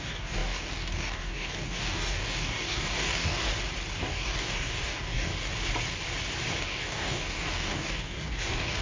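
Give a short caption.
Heavy rain beating on a minivan's windshield and roof, heard from inside the cabin over a steady low rumble of tyres on a flooded road.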